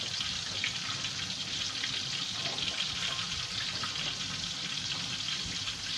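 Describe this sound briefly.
Egg-and-flour-battered dory fish fillets deep-frying in hot oil in a wok: a steady sizzle with fine crackling.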